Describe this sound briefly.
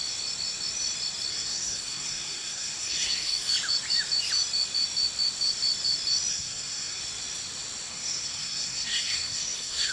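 A steady chorus of insects shrilling, with high pulsing trills that fade and return, and a few short high chirps.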